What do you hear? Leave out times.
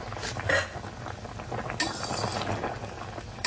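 A stainless steel pot of broth at a rolling boil, bubbling steadily.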